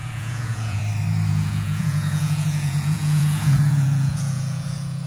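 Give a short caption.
Motorcycles, a red sport bike in the lead, riding past on the road.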